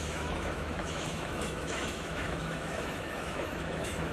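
Narrow-gauge heritage train carriages rolling past on the track: a steady rumble of wheels on rail, with light clicks as the wheels run over rail joints.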